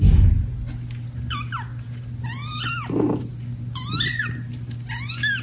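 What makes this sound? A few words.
kitten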